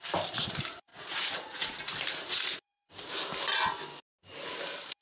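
Hands kneading makki (corn-flour) dough with lukewarm water: irregular soft squishing and pressing noises that come in short bursts with brief gaps.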